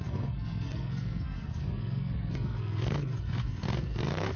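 Polaris Scrambler XP 1000 ATV's parallel-twin engine running and revving, its pitch rising and falling, with a few short bursts of clatter in the second half.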